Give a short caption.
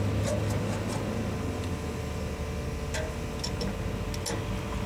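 Truxor DM 5000 carrier's engine running steadily.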